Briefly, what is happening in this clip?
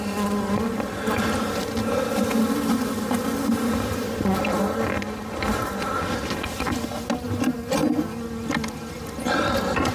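A newly installed package of honeybees buzzing in a steady hum in and around an open hive.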